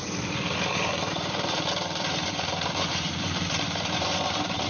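Vibratory plate compactor running, its small engine and vibrating plate making a steady, rapid pulsing as it tamps down a loose sand base.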